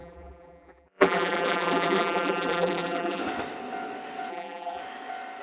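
After a moment of silence, a diesel railcar suddenly starts up loud as it runs past close by on the track, then slowly dies away as it recedes. A steady high squeal rides over the noise for the last couple of seconds.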